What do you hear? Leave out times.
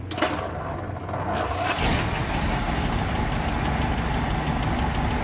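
1938 Packard V12 engine being started.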